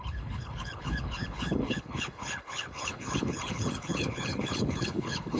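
A flock of gulls calling continuously, many short overlapping cries, over a loud low rumble.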